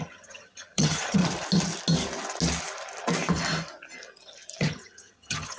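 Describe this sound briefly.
A wooden spatula stirring and turning pasta in a creamy sauce in a stone-coated wok: irregular wet, squelching strokes and light scrapes against the pan, about a dozen in all.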